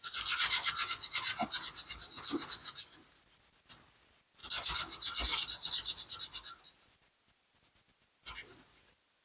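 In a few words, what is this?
sandpaper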